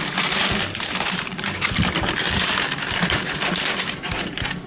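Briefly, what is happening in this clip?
Paper packaging crinkling and rustling as the contents are pulled out of a card-kit box.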